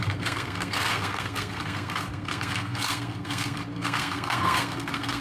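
Small plastic Lego pieces clicking and rattling as they are handled, a quick irregular run of sharp clicks.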